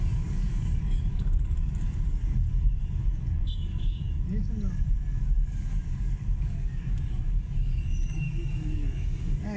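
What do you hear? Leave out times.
Road traffic heard from inside a moving vehicle: a steady engine and road rumble.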